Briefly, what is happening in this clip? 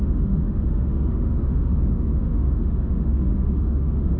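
Steady road noise inside a car's cabin while cruising: an even low rumble of tyres and engine, unchanging throughout.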